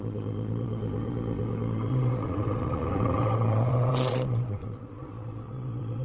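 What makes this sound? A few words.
car engine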